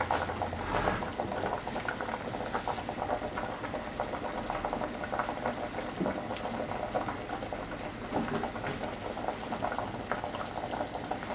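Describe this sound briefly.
Steady bubbling, crackling noise of a pot boiling on the stove, with a few faint handling knocks.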